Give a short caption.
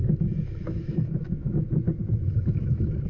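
Muffled underwater noise picked up through a diving camera's housing: a steady low rumble scattered with small clicks and knocks.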